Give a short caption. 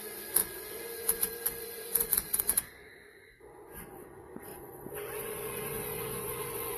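Small electric motors of a Top Race RC toy forklift whirring as it lifts and carries a model truck chassis.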